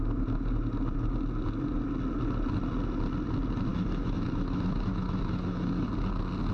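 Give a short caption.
Racing kart engine running hard, heard onboard, its pitch shifting as the kart speeds up and slows through the corners, over a steady hiss of wind and wet-track spray.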